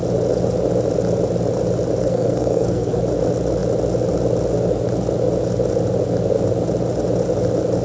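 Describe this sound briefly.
Steady low hum with a faint even hiss and no distinct events: room tone.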